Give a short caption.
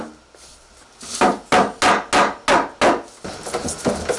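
Wooden mallet tapping floating tenons into mortises in an ash slab.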